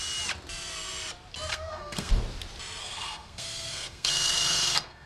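Cordless drill run into a plywood block in several short bursts of a second or so, its motor whine dropping in pitch as some bursts end. A sharp knock about two seconds in.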